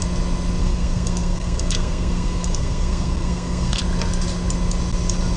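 Sparse, irregular clicks of a computer mouse and keyboard over a steady low hum.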